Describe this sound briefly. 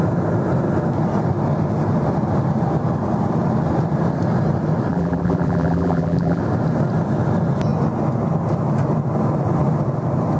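Boeing 777-300 jet engines and rushing airflow heard inside the passenger cabin while the airliner climbs after takeoff. The roar is steady and unchanging.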